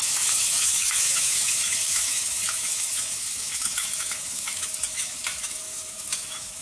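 Freshly washed barnyard millet (samak) sizzling as it is tipped into hot ghee in a stainless-steel kadhai, while a steel spoon scrapes and clicks against the pan. The sizzle is loudest as the grains go in and eases slowly; this is the start of roasting the millet in ghee.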